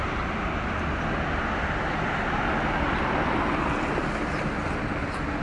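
Steady low rumble of distant engines with an even hiss of wind and water over it, and a faint hum running through.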